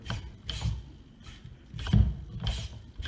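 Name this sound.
RC crawler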